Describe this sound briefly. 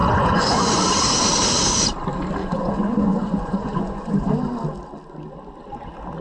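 Scuba diver breathing through a regulator underwater.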